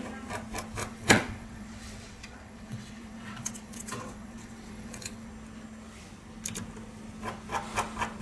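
Small clicks and taps of a precision screwdriver and metal tweezers on the screws, bracket and aluminium housing of an iPhone 6: one sharp click about a second in, then a run of light taps near the end, over a steady low hum.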